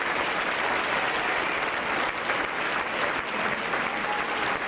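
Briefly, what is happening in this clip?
A large audience applauding steadily, many hands clapping at once in a sustained ovation.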